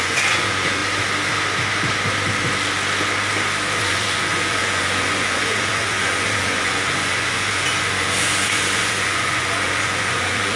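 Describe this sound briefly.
Steady hum of factory machinery with a constant high tone.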